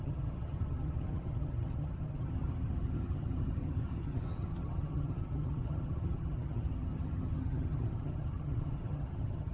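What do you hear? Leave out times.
John Deere 6530 tractor's six-cylinder diesel engine running steadily under the load of a mounted plough, heard from inside the cab as a constant low drone.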